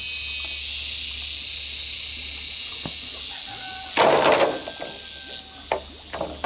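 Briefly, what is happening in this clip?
Green bamboo poles knocking and clattering as they are laid onto a pile of bamboo on bare ground.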